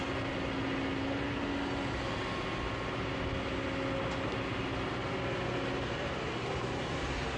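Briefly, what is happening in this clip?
Kobelco hydraulic excavator's diesel engine running steadily under load as it digs, lifts a loaded bucket and swings the boom, with a steady whine over the engine noise.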